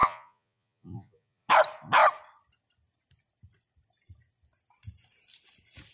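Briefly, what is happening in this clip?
Dog barking.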